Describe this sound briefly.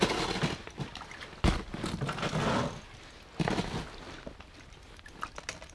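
Knocks and rustling from people, clothing and fishing gear on the snowy ice while a hooked whitefish is brought up through the ice hole and landed.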